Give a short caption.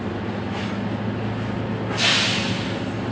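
Mercedes-Benz Citaro C2 city bus idling with a steady low drone.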